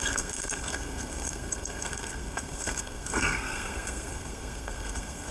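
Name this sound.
axe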